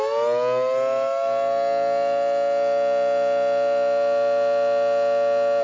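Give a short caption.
Two Federal Signal Model 2 electromechanical civil-defense sirens sounding together, distorted by an overloaded camera microphone.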